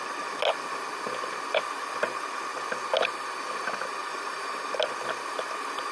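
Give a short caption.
Kitchen knife trimming raw chicken thigh on a plastic cutting mat over a wooden board.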